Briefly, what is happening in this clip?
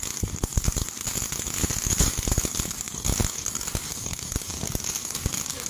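Ground fountain firework spraying sparks.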